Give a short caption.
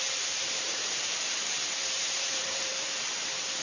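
Electric cold fogger running continuously, its blower motor giving a steady rushing hiss with a constant whine as it sprays disinfectant mist.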